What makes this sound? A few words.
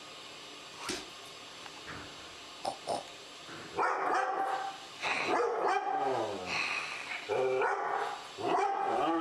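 dog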